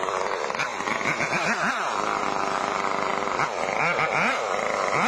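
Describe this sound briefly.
Large chainsaw idling steadily.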